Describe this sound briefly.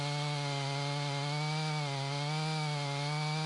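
Chainsaw running at high revs while cutting wood.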